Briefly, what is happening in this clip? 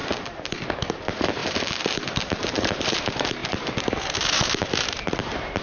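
New Year's Eve fireworks going off in a dense barrage: rapid bangs and crackling from shells bursting overhead.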